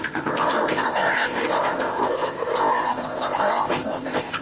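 A flock of hens clucking throughout in a chicken coop, many short overlapping calls, with a few light knocks.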